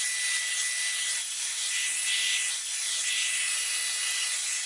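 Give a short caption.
Revlon One-Step Hair Dryer & Styler, a hot-air paddle brush, running: a loud, steady rush of air with a thin high whine from its motor, as the brush is drawn through hair.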